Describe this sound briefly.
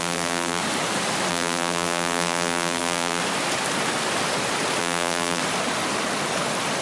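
Creek water running after rain: a steady, even rush of flowing water.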